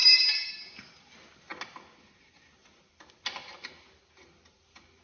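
A steel wrench lands on the concrete floor with a loud, bright metallic ring that dies away within about a second. A few light metallic clicks and knocks follow as hydraulic hose fittings are handled at the valve.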